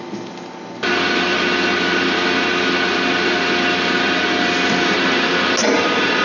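Chamber vacuum packaging machine running with a steady hum of several tones that starts abruptly about half a second in. Near the end its stainless-steel lid is pulled shut with a loud knock.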